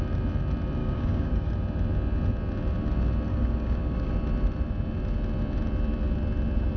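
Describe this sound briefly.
Airbus A320 jet engines running at low taxi power, heard inside the cabin over the wing: a steady low rumble with several steady whining tones above it, unchanging in level as the airliner taxis.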